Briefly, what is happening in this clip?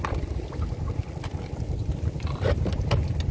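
Irregular sharp clicks and taps from a wet bamboo prawn trap, over a low steady rumble of wind on the microphone.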